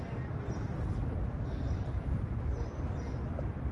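Steady outdoor background noise with a low rumble and a few faint high chirps; no distinct event.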